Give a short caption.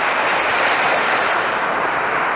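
Small Sea of Azov waves breaking and washing up a sandy shore, the surf swelling and fading in slow surges.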